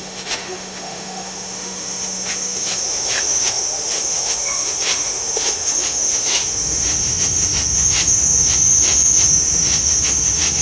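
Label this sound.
insects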